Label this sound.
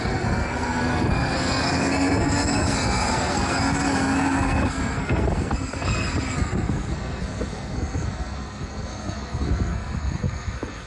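bus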